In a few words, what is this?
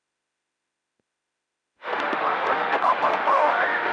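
CB radio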